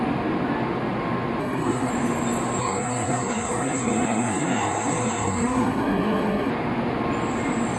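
N700A-series Shinkansen train moving slowly along the track: a steady rumble and hum, with a thin high whine that comes in about one and a half seconds in, fades, and returns near the end.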